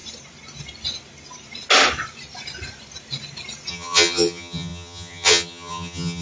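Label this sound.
kitchen utensils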